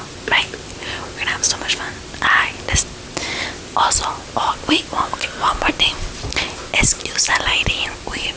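A young woman whispering in short, breathy phrases close to a small microphone, with a few sharp clicks between them, the loudest about six and a half seconds in.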